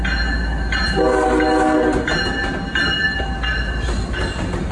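A Norfolk Southern diesel locomotive running light passes close by with a steady deep engine rumble. It gives one horn blast of about a second, beginning about a second in, over a higher ringing tone that comes and goes about every two-thirds of a second.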